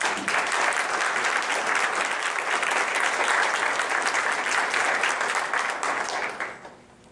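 An audience applauding with sustained clapping that dies away about six and a half seconds in.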